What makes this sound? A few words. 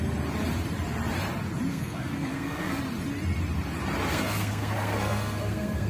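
car interior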